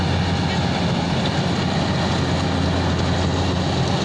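Rice combine harvester's engine and machinery running steadily as it works the field: a loud, even drone with a strong constant low hum.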